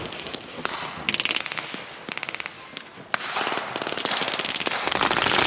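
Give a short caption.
Blank-firing gunfire.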